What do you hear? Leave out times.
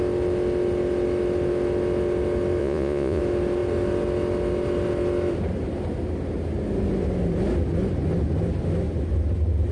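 Drag boat's engine under way.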